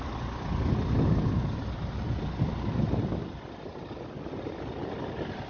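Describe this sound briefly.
Scania R450 truck's six-cylinder diesel engine idling steadily.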